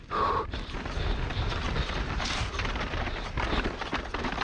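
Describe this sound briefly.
Wind buffeting the camera microphone as a mountain bike descends fast over rough, rocky ground, with the tyres, chain and frame clattering and knocking.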